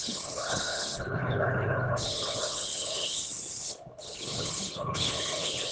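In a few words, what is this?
spray gun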